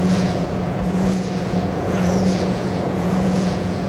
Moult-Chicheboville, France - Windmill
Windmill with strong wind, Zoom H6 and Rode NTG4
Normandie, France métropolitaine, France, 28 November, 17:03